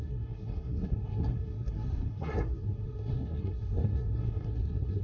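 Steady low road and engine rumble inside a moving car's cabin, with one short vehicle horn toot about halfway through.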